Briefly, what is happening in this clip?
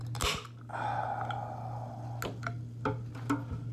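Aluminium soda can of Coca-Cola Cherry Vanilla being opened: a few light clicks of fingers on the pull tab.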